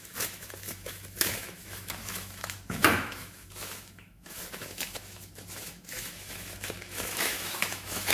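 Plastic mailer bag crinkling and rustling as it is cut open with scissors and handled, with irregular crackles and a louder rustle about three seconds in.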